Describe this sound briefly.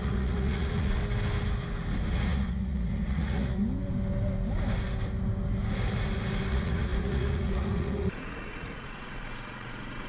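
Motorcycle ride noise from a helmet camera at road speed: wind rushing over the microphone with a steady engine drone.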